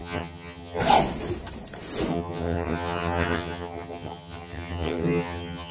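Black plastic polybag crinkling and bundled ficus cuttings rustling as they are handled, in several short, scattered bursts.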